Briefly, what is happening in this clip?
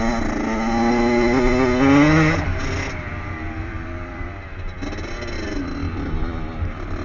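A two-stroke dirt bike engine revving hard while being ridden, its pitch climbing through the revs and dropping away again several times.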